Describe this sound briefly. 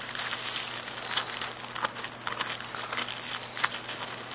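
Irregular crinkling and rustling of paper and plastic as old firework packets are handled, over a faint steady hum.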